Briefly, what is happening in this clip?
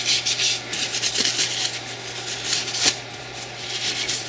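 Paper towel rubbing over the metal parts of a dual-barrel .45 ACP pistol being cleaned, in quick repeated wiping strokes.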